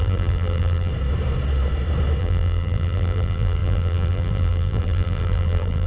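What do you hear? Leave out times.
Yamaha YZF-R3 motorcycle riding along steadily, wind rumbling over the onboard camera's microphone. The bike's 321 cc parallel-twin engine runs at a steady pitch underneath.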